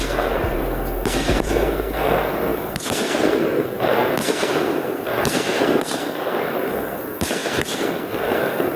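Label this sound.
fireworks battery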